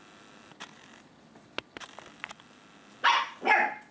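Two short barks from an eight-week-old puppy in play, close together about three seconds in, after faint scattered clicks.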